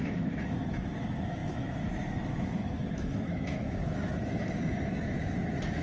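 High-pressure propane burner running full under a boiling crawfish pot, a steady low rush of flame. A few metallic clanks from the aluminium pot lid as it is lifted and set aside, near the start and again about three and a half seconds in.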